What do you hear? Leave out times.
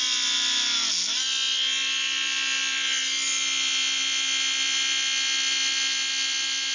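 Small handheld 12-volt Drill Master rotary tool running steadily with a high whine while drilling a hole through a baked polymer clay bead.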